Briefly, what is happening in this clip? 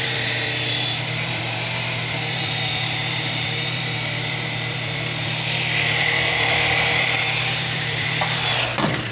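Syma S107G mini RC helicopter's electric motors and coaxial rotors whirring in flight, a high whine that rises and falls in pitch.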